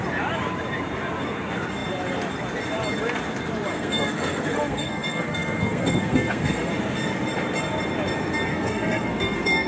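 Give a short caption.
Generators on a row of parked satellite broadcast vans running.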